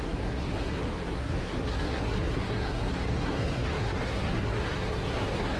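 Steady rush of whitewater from a huge breaking wave, with wind noise on the microphone.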